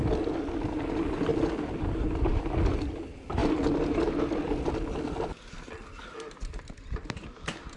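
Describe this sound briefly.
Electric mountain bike being ridden over a rough trail: constant rumbling and rattling from tyres and frame over bumps.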